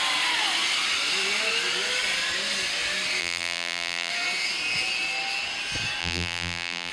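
Zip-line trolley running down the steel cable: a loud hissing whir with a faint whine that slowly rises in pitch as it gathers speed, fading toward the end.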